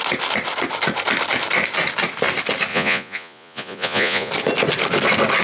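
Knife sawing back and forth through a calzone's crisp, well-browned crust: a fast run of crunchy rasping strokes that pauses briefly about three seconds in, then starts again.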